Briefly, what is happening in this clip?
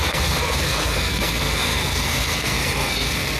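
Water sloshing and splashing as a dog wades through a shallow fountain basin.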